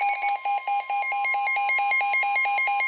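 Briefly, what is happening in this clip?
Midland HH54VP weather radio sounding its alert for a severe thunderstorm warning.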